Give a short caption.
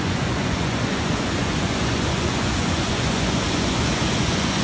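Rain-swollen river rushing over boulders and pouring over a rock ledge in white water: a steady, dense rush of water.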